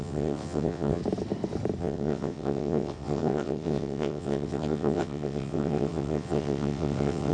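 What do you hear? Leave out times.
Steady rattling and rolling over a concrete road.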